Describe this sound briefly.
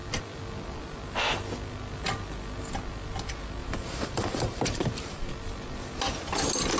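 A low rumble with scattered knocks and thuds.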